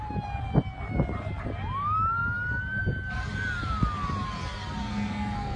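Emergency-vehicle siren in a slow wail: the tone falls, rises again about two seconds in, then sinks slowly over several seconds and starts rising near the end. Beneath it a steady low rumble, with a few sharp thumps in the first few seconds.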